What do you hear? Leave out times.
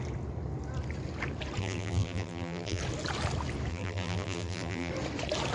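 Paddling an inflatable kayak: water splashing and lapping at the hull, with the odd louder paddle splash, over a steady low rumble.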